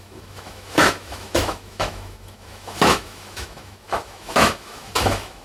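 A footbag being tossed by hand, kicked up off the top of the foot and caught again, over and over: short, sharp taps of the bag against the shoe and the palm, about eight in all, several in pairs about half a second apart.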